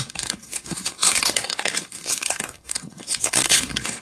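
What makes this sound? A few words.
plastic packet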